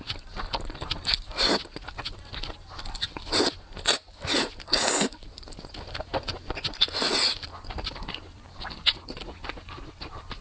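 Close-miked eating of saucy noodles: wet chewing and lip-smacking clicks, broken by several rushing slurps of under a second each, around one and a half, three and a half, four and a half and seven and a half seconds in.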